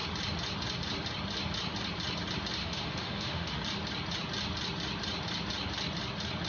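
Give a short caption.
Homemade magnet-crankshaft mechanism driven by a small 12 V electric motor, running steadily with a rapid, even clatter of its moving parts over a steady motor hum.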